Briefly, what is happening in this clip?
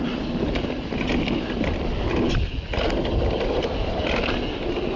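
Guerrilla Gravity MegaTrail mountain bike rolling fast down a dirt singletrack. The tyres run steadily over the dirt, with frequent knocks and rattles from the bike over bumps and roots.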